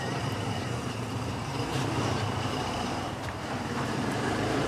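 Street traffic: a motor vehicle engine running with a steady low hum, growing slowly louder.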